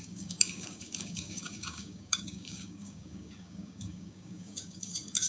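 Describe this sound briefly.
Metal fork cutting through an omelette and clinking on a ceramic plate: a few faint scattered clinks.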